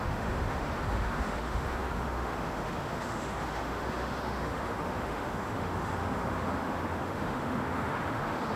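Outdoor background: a steady low rush with short, faint, high bird chirps scattered through it every second or so.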